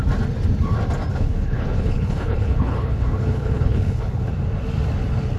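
Loaded truck's engine and road noise heard from inside the cab while driving, a steady low rumble.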